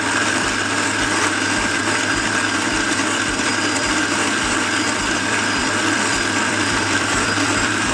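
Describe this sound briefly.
Kalita NEXT G electric coffee grinder running steadily as it grinds a batch of coffee beans, with a low-pitched motor hum.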